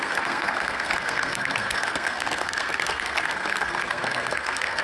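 Applause from many people: dense, steady clapping.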